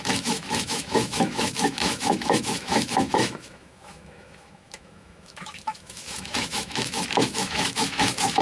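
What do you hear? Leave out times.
Stone mano (metlapil) pushed back and forth over a stone metate, crushing cooked nixtamal corn kernels on the first, coarse breaking pass: a rough scraping full of small crunches.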